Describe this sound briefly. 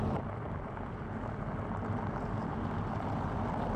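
Mercedes-Benz E-Class All-Terrain driving on a gravel track: steady tyre noise on loose gravel over the low rumble of the engine.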